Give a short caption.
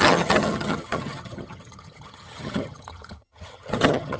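Water splashing in two long spells.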